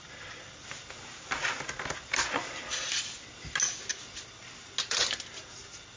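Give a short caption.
Workbench handling: a sheet being shifted on the cutting mat and a steel rule being picked up and laid on it, giving scattered light clicks and rustles.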